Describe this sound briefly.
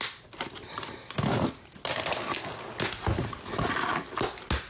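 A cardboard box being opened by hand: sharp taps and scrapes as the tape is slit and the flaps are pulled open.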